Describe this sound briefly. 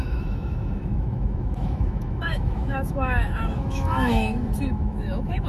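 Steady low road and engine noise inside a moving car's cabin.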